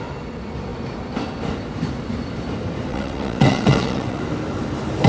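JR 213-series electric train rolling past along the platform with a rising rumble, its wheels knocking over rail joints twice in quick succession about three and a half seconds in and again near the end.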